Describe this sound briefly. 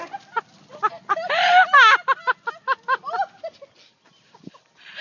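Hysterical human laughter.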